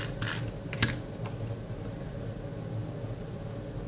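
Paper and cardstock being handled on a tabletop: a few short rustles and a light tap as stamped panels are slid into place on a card base, in the first second and a half. After that only a faint steady low hum remains.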